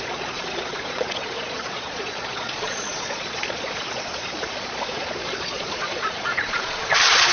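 Shallow forest stream trickling over rocks, with faint scattered bird calls. A single sharp, loud impact comes about seven seconds in.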